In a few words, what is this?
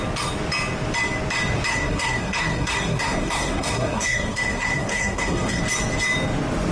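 hammer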